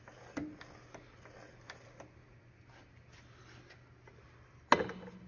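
Light clicks and knocks of hands and camera handling on a surface grinder, then one loud metallic clank near the end that rings briefly, over a steady low hum.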